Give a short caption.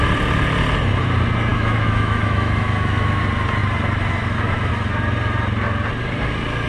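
Suzuki KingQuad 750 ATV's single-cylinder engine running while riding, its note rising and falling several times as the throttle changes, with a higher whine gliding over it.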